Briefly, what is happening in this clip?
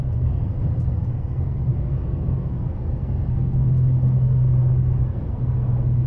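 JR Shikoku 2700 series diesel limited express running, heard from inside the passenger car.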